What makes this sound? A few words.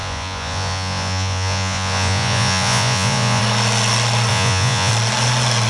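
tractor engine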